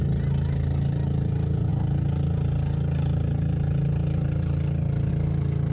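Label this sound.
boat engine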